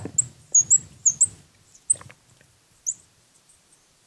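Marker squeaking on a glass lightboard as a word is written: a series of short, high squeaks, most of them packed into the first second and a half, then two more spaced out.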